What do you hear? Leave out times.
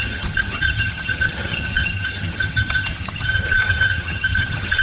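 Bell on a hunting dog's collar ringing in irregular jingles as the dog moves.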